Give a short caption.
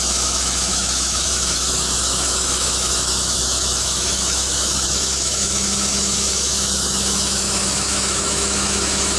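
Steady engine noise with a constant high hiss over it, from vehicles working deep mud: a Toyota Hilux pickup crawling through the ruts and a bulldozer close by.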